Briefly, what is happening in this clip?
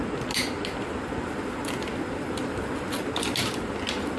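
Scattered sharp clicks and taps of an old compact film camera's plastic body parts and small tools being handled during disassembly.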